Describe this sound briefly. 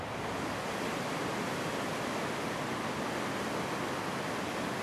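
Fast, turbulent floodwater of a swollen river rushing past concrete bridge piers, a steady rush.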